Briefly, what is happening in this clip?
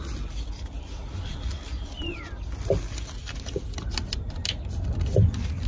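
Gloved hands handling a plastic multi-pin wiring-harness connector at a car's ECU: scattered clicks and knocks with rustling of the wiring and gloves.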